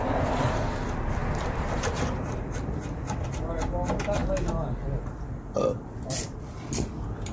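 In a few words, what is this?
hand tool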